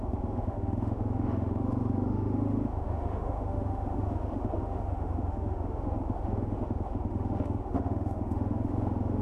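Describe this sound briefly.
Yamaha TW200's single-cylinder four-stroke engine running at low speed as the bike is ridden down a rocky trail.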